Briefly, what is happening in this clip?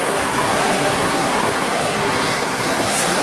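Ocean surf breaking on a beach: a steady, even rush of waves, with the distant chatter of a crowd of beachgoers mixed in.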